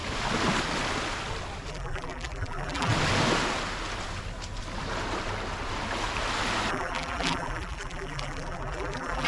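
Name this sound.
waves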